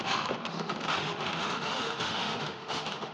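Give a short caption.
Dry cat kibble poured from a plastic bag into a clear plastic tray, with many quick crackling rattles and rustling of the bag, over steady street traffic.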